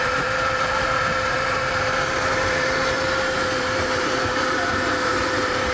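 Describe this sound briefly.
Electric mixer-grinder (Maharani Jumbo) running at a constant speed with a steady whine, blending a milky coffee mix in its jar.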